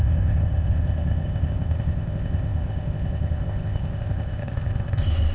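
Motorcycle engine running steadily, a loud, even low rumble with no revving. About four and a half seconds in, a single bright ding rings out and fades.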